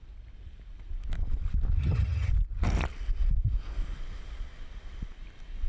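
Surf water sloshing and splashing against a tumbling camera, with a heavy low rumble and knocks, and one loud splash about three seconds in.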